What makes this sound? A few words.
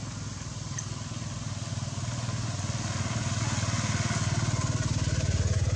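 motorbike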